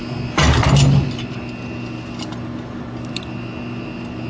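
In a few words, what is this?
hammer on punch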